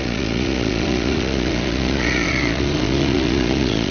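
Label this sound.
boat engine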